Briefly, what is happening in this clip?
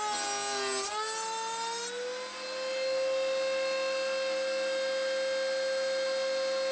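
Wood router mounted in a router table switched on.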